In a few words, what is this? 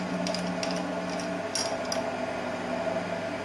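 lathe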